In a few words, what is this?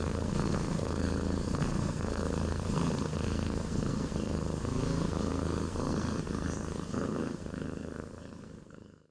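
cat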